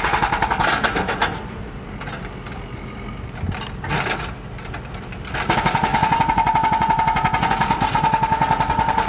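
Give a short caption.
Hydraulic hammer on a Caterpillar backhoe loader's boom pounding old concrete in rapid, continuous blows over the machine's running diesel engine.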